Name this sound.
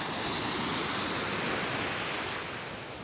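ocean surf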